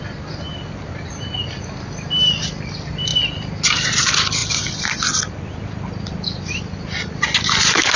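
Rustling and crunching of dry leaves and foliage in two bursts, the second one louder, after a few faint short bird chirps.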